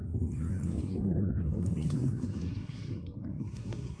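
Wind buffeting the microphone, a heavy, gusting rumble, with a couple of light clicks near the end.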